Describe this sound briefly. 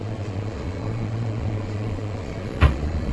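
Steady low electrical hum from powered-up arcade slot machines.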